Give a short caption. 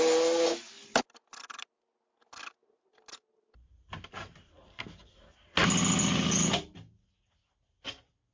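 Workshop tool sounds in quick succession.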